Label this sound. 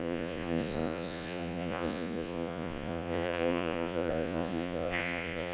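shoe squeak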